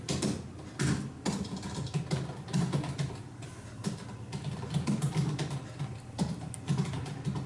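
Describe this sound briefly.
Hands handling a curled human hair bundle, fingers rubbing and pressing the hair and its rolled weft: irregular rustling with scattered soft clicks.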